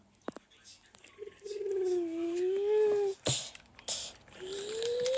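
A child's voice making drawn-out engine noises for a toy truck: one wavering hum, then a second that rises and falls in pitch. A sharp plastic click comes between them.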